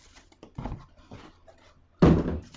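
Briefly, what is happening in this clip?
Plastic bag and wrapping rustling and crinkling while a packaged robot vacuum is handled, with scattered clicks and knocks of cardboard packaging.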